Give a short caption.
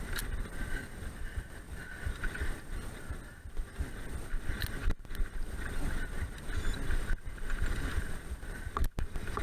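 Mountain bike ridden fast over a rough, leaf-strewn dirt singletrack: constant rattling and jolting of the bike and tyres on the ground.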